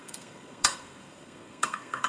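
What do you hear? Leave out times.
A metal spoon clinking and scraping against a ceramic dish while stirring instant yeast into a dry mix: a few light taps, a single clink.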